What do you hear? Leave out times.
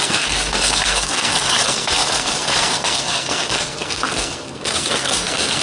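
Sheets of aluminium hair foil crinkling and rustling as they are handled and folded around bleached hair sections: a continuous run of small crackles.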